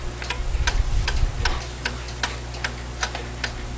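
Jauch J77 brass grandfather clock movement ticking, about two to three ticks a second. The tick-tock is still slightly uneven: the clock is not yet in beat while the beat is being adjusted on the pendulum leader.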